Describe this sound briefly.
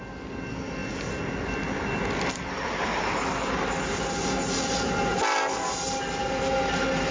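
BNSF diesel freight locomotives passing with a loud, continuous rumble.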